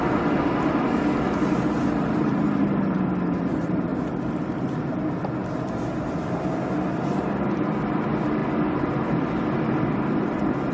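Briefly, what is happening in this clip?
Ford Mustang engine pulling steadily, heard from inside the cabin, its note rising and falling several times with the throttle and gear changes.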